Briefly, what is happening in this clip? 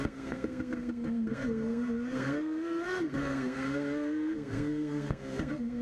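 Kawasaki ZX10-R 1000cc inline-four motorcycle engine in a Fiat Cinquecento race car, driven hard, its pitch climbing and dropping again and again through gear changes and corners.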